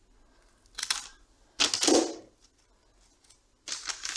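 Scissors cutting through a bunch of flower stems: a light snip about a second in, then a louder, heavier cut about two seconds in. Near the end comes a soft rustling.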